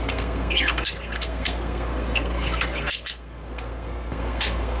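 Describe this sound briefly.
Budgerigar chirping.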